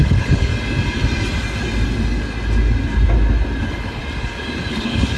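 Empty container flatcars of a freight train rolling past, their wheels rumbling and knocking on the rails, with steady high tones ringing above the rumble.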